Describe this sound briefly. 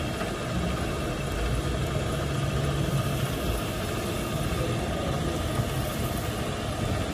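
Metal lathe running steadily with a piston spinning in its chuck, a constant machine hum.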